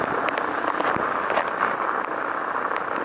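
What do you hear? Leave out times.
Osaka Monorail train running along its elevated guideway on rubber tyres, a steady rolling rush that slowly fades as it draws away.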